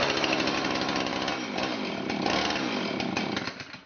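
Husqvarna two-stroke chainsaw engine running hard with its chain left loose on the bar, so that burred drive links catch and wear down. Its pitch falls and rises midway, and the engine stops near the end.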